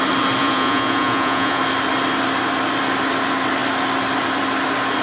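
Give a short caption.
Sliced hot dogs and soy sauce sizzling on high heat in a stainless frying pan, over the steady hum of a portable electric cooktop's cooling fan.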